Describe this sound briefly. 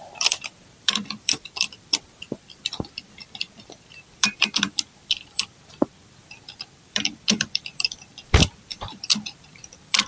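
Scattered sharp clicks and clinks of a socket wrench on the clutch spring bolts of a Royal Enfield Interceptor 650, as the low-torque 10 mm bolts are backed out a little at a time.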